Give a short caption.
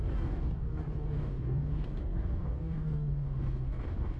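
VAZ 2105 rally car's four-cylinder engine running hard at speed on a gravel stage, heard from inside the cabin.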